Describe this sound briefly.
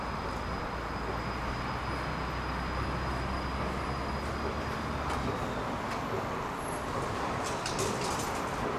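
Steady outdoor road-traffic noise.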